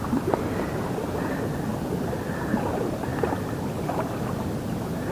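Steady rushing of water pouring through a dam spillway, with a few faint clicks as hands handle a fish against a measuring tape.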